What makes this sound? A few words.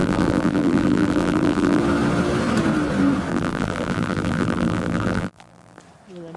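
engine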